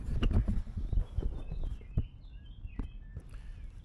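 Handheld camera being handled and moved with footsteps on the woodland floor: a quick run of knocks, thumps and rustles over the first two seconds or so. It then quietens, with a few faint bird chirps a little before the end.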